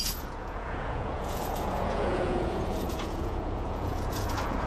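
Steady low engine rumble, with a few light metallic clinks spread through it.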